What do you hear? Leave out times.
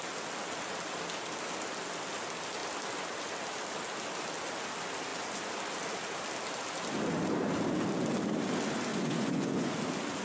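Heavy rain falling steadily in a forest.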